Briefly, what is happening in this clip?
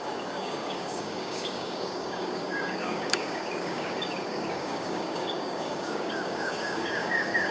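Steady high drone of insects, with birds calling over it.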